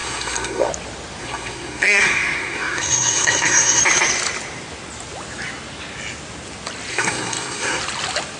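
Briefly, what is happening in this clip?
Mallard-style duck quacking.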